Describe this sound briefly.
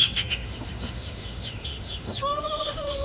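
Hens clucking softly as they forage.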